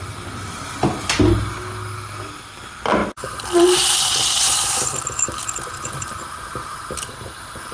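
A few light clinks of metal pots and lids in a kitchen drawer. A knock follows about two and a half seconds in, then a short rushing hiss as dry buckwheat groats are poured into a stainless-steel pot of hot water.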